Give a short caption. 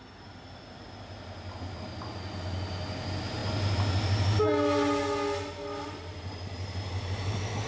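A passenger train running past at close range. Its rumble builds as it approaches.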